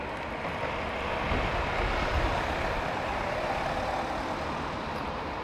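Steady road traffic noise, a low rushing of passing vehicles, a little louder around one and a half to two and a half seconds in.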